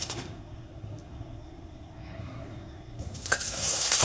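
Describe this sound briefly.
Butter sizzling and crackling as it melts in a hot stainless-steel frying pan, the fat spattering.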